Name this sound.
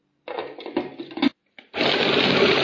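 food chopper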